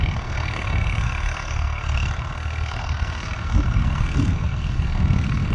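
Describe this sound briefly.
Wind buffeting the microphone: an uneven low rumble that swells and dips, with a fainter steady hiss above it.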